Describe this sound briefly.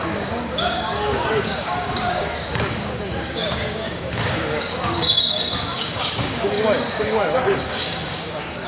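Basketball game play in a gymnasium: a ball bouncing on the hardwood court with repeated sharp knocks, sneakers giving short high squeaks, and indistinct voices of players and spectators, all echoing in the large hall.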